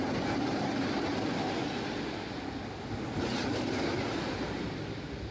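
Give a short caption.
Small waves breaking and washing up a sandy beach, the surf swelling and easing.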